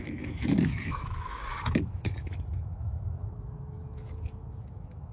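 Small die-cast metal toy cars clinking and clicking as they are handled and set down among each other: a couple of sharp clicks about two seconds in, and a cluster of light clicks near the end.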